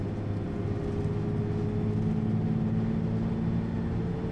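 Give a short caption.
Neoplan N 4411 midibus under way, heard from on board.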